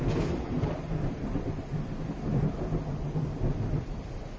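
Thunder rolling in a low, long rumble that slowly dies away, over the steady hiss of rain.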